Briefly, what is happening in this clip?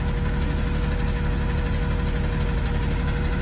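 Peterbilt front-loader garbage truck's engine idling steadily, with a constant whine on top.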